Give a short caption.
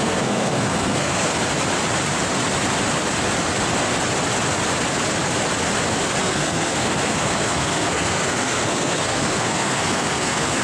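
Waterfall and rocky river in heavy flood, swollen by continuous monsoon rain: a torrent of water pouring and churning over rock, a steady, unbroken rush of water.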